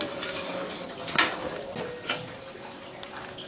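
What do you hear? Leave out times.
A wooden ladle stirring cassava leaves through coconut milk in an aluminium wok, with scattered knocks of the ladle against the pan.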